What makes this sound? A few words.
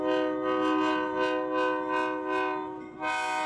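train horn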